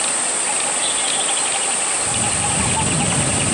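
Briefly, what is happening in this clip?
Outdoor forest ambience: a steady high-pitched insect drone.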